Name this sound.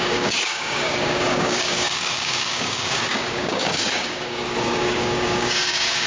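case sealer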